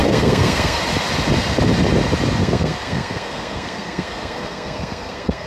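Freight train of tank wagons rumbling across a steel girder bridge, easing off about three seconds in as the last wagons move away, with irregular low gusts of wind buffeting the microphone.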